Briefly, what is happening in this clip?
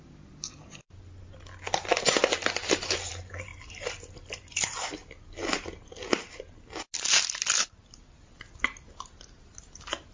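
Close-miked eating: food being bitten, crunched and chewed right at the mouth. A long, dense stretch of crunching gives way to shorter bouts with pauses between.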